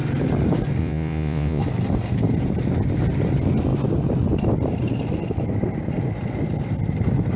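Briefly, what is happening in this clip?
Motorcycle engine running steadily at an even, low pitch.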